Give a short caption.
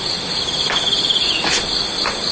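Steady chorus of insects, likely crickets, with continuous high trilling and a pulsing trill a little lower. A handful of sharp clicks stand out.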